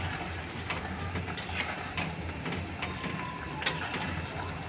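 Metal ladle stirring thick curry gravy in a metal kadai: faint scraping and a few light clicks against the pan, with one sharper clink about four seconds in.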